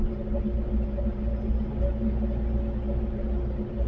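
A truck's engine running, heard from inside the cab: a steady low drone with an even hum over it.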